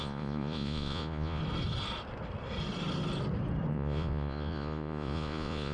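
Shimano Ultegra spinning reel being cranked to retrieve a hooked shad, the turning handle and gears making a pulse about once a second over a low rumble.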